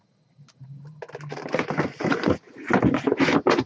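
Cardboard box and its packaging being handled and rummaged through: a dense, irregular run of rustles and clicks that starts about half a second in and grows busier.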